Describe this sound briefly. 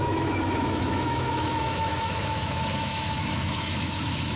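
Canadian Pacific GE AC4400CW distributed power locomotive at the rear of a train of covered hopper cars, its diesel engine running as it passes and moves away.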